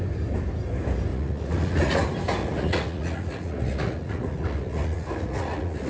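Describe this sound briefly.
Freight train's open-top hopper cars rolling slowly past at close range: a steady low rumble of steel wheels with clicking as they cross rail joints.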